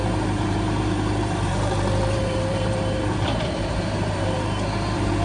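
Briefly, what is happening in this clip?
Steady, heavy engine running, like a diesel excavator's, with its pitch stepping up and down now and then.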